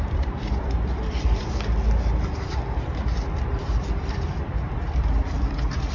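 Scissors cutting watercolor paper, with small crisp snips and rustles of the paper, over a steady low hum.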